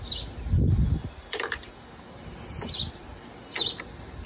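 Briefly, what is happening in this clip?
Hard plastic toy cups and boats clacking against each other and the plastic water table.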